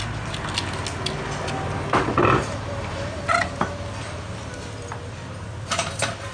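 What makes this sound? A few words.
wire handling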